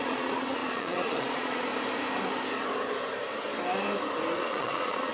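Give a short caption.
Handheld hair dryer running steadily, a rush of air over a steady low hum, used to blow wet pour paint out into bloom shapes on a canvas.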